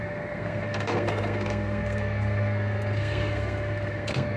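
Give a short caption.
Hand tools clicking and scraping against a metal RV baggage-compartment latch as its lock nut is tightened: a handful of separate sharp clicks.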